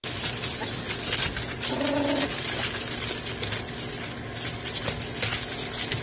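American pit bull terrier puppies in a crate: one short whimpering call about one and a half seconds in, over a steady low background.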